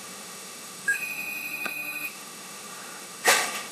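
FaceTime call ringing out on an iMac: a short beep, then a faint, fluttering high ring tone lasting about a second, while the call waits to be answered. A brief hiss of noise comes near the end.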